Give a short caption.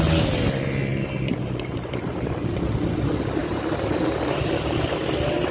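Motorcycle engine running while riding along a road, with wind and road noise.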